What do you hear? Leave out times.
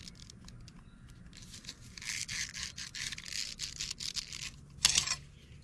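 Loose stacked-leather washers on the handle of a United Cutlery Ka-Bar copy scraping and clicking as they are twisted by hand; with the glued-on pommel gone, nothing holds the stack tight.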